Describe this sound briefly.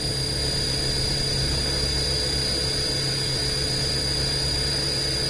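Radio-controlled copter's motors and rotors hovering, heard close up from its onboard camera: a steady drone with a high whine held throughout.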